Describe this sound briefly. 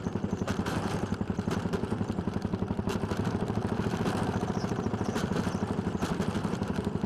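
Rail motorcar (speeder) engine running.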